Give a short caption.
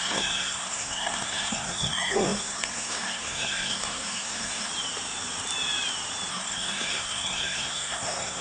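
Grassy field ambience: a steady high insect drone.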